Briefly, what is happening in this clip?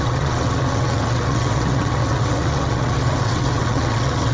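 Engine of a Cormidi C85 tracked dumper with self-loading concrete mixer running steadily.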